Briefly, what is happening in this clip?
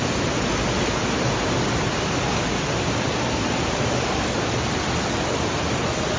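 Shallow stream rushing steadily over rocks, with a few brief splashes from wading through it.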